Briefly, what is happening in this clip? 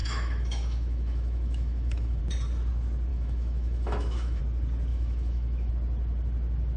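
A spoon and chopsticks clinking now and then against a ceramic soup bowl, over a steady low rumble.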